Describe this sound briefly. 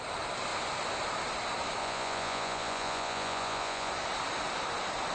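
Waterfall and rapids on a mountain creek.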